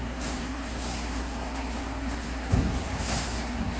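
Sneakers scuffing and stepping on a concrete floor as fencers move, a few short scrapes about half a second in and again after three seconds, over a steady low hum.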